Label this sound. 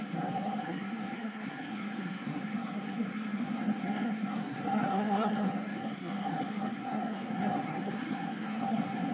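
river rapids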